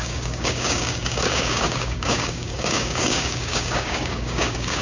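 Plastic bags and snack packets crinkling as groceries are handled and packed into a box at a checkout, in irregular rustles over a steady low hum.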